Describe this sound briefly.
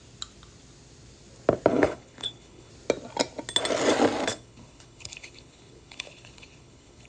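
Metal spoon clinking and scraping against a glass jar and a ceramic ramekin as chili crunch is scooped out.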